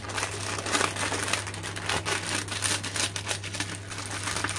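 Metallised foil snack packet crinkling and crackling as it is handled and worked open by hand, a dense run of crinkles.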